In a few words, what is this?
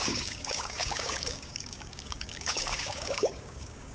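water splashing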